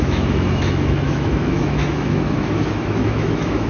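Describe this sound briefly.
Steady low background hum with a few faint soft ticks of fingers mixing rice and dal in a steel plate.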